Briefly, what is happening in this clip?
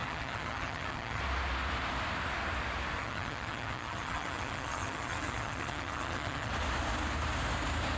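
Electroputere LDE 060-DA diesel-electric freight locomotive approaching from a distance, its Sulzer diesel engine a low, steady hum that grows gradually louder.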